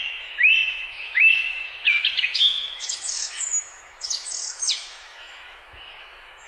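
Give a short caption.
Birdsong.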